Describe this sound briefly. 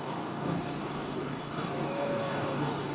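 Steady machinery din of a distribution warehouse floor, with electric forklifts and conveyors running.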